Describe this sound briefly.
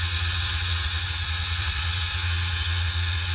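Angle grinder with a cut-off wheel cutting through steel angle iron, a steady high whine over a heavy grinding rumble.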